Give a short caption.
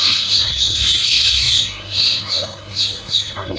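Chalk drawing strokes on a chalkboard.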